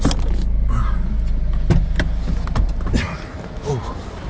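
Car engine running with a low, steady rumble that drops away about three seconds in, as if switched off. Several sharp clicks and knocks come over it as a car door is unlatched and opened.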